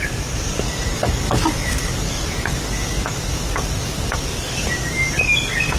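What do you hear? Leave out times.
Outdoor forest ambience of chirping insects and birds.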